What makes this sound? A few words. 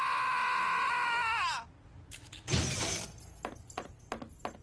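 scream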